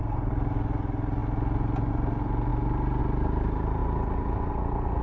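Royal Enfield Himalayan's single-cylinder engine running at a steady pace while being ridden on a dirt track, its note holding even throughout.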